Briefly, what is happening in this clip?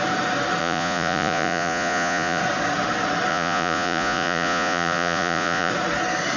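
Handheld hair dryer running steadily on a wig, a constant rush of air with a faint steady motor tone, blowing hair as it is brushed.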